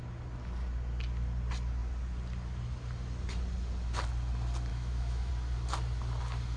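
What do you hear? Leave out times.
Steady low hum of an idling engine.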